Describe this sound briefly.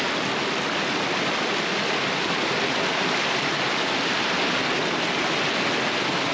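Waterfall pouring: a loud, steady, unbroken rush of falling water.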